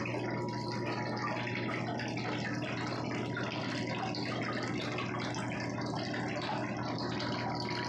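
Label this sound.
running water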